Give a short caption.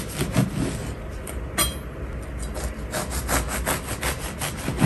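Bread knife sawing through a crusty whole-grain loaf on a plastic cutting board.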